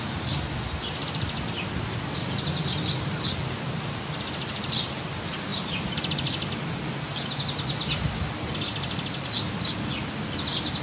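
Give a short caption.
Garden ambience: small birds chirping and trilling again and again, over a steady low background rumble.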